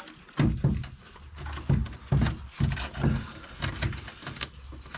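A string of irregular knocks and clunks from a car intercooler and its charge-air hose being set into place against the car's front radiator support.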